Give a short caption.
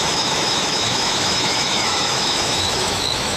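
Night insects chirping in a steady, rapidly pulsing high trill.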